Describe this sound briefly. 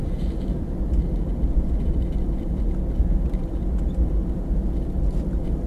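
Cabin noise inside an Airbus A319-112 taxiing: a steady low rumble of the CFM56 turbofans at idle.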